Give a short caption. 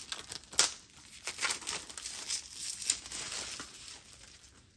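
Plastic shrink-wrap being torn and peeled off a boxed album: a few faint crackles.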